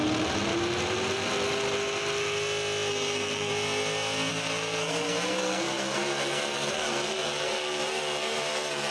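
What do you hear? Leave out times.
Pro Stock 4x4 pulling truck's engine held at high revs under load while pulling a weight-transfer sled.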